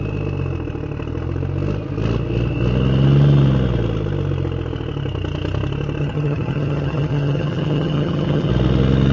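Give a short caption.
Engine running, its pitch swinging up and down as if revved.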